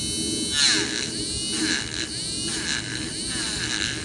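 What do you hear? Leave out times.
Handheld electric eraser running with a continuous whine.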